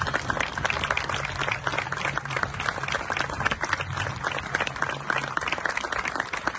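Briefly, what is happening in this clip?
Large crowd clapping, many hands at once in a dense, continuous patter.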